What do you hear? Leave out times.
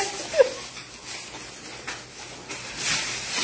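Young raccoons playing.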